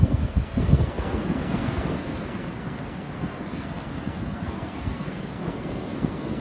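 Ocean surf breaking and washing over a rock jetty, with a wave rushing in about half a second in. Wind buffets the microphone.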